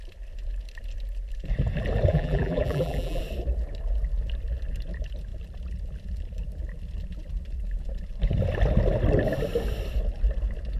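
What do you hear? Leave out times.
A scuba diver breathing underwater.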